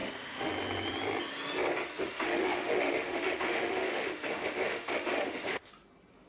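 Electric hand mixer running, its beaters whisking an egg mixture in a plastic bowl, with irregular clicks over the steady whirr. It cuts off suddenly about five and a half seconds in, leaving quiet room sound.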